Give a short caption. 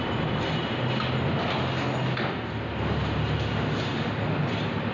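Automatic CNC stirrup bending machine running.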